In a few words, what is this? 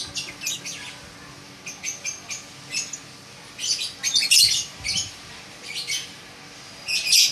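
lovebird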